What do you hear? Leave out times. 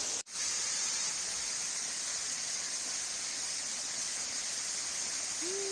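Waterfall: a steady, even rush of water falling onto rocks and a pool.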